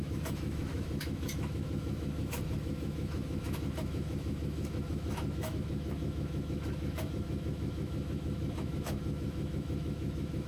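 Steady hum of an EF63 electric locomotive's onboard machinery running in the cab, with about ten sharp, irregular clicks of cab switches and control handles being worked during the pre-departure switch check.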